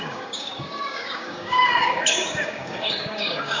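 A handball bouncing on the hard floor of an indoor sports hall, a series of separate knocks as players dribble. Faint players' voices call out during the play.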